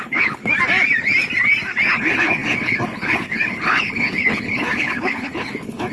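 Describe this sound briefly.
A crowded flock of white domestic ducks calling all at once, many short overlapping calls with no break, the flock stirred up by a handler catching birds among them.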